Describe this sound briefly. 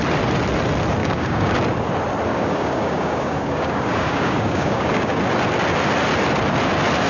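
Wind rushing over the microphone of a phone filming from a moving motorcycle: a loud, steady roar of wind noise.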